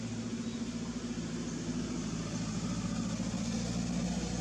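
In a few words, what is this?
vehicle engine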